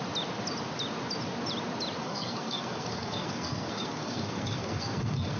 An Sanctoir, Bawnaknockane, Ballydehob, Co. Cork, Ireland - Soundwalk at An Sanctóir on World Listening Day 2021
To celebrate World Listening Day, an annual event since 2010, a soundwalk was organized in the secluded nature reserve at An Sanctóir in the heart of West Cork. Seven participants took their ears for a walk and enjoyed a beautiful afternoon.